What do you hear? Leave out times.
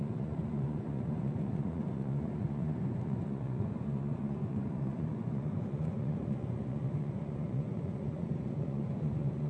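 Jet airliner cabin noise at cruise: a steady low rumble of engines and airflow, heard from inside the cabin.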